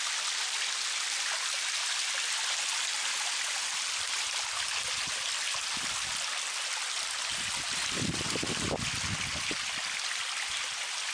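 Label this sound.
stream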